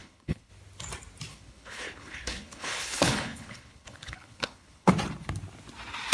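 Paper pages and a plastic-covered ring binder being handled: intermittent rustling and light taps, with a sharper knock about four and a half seconds in.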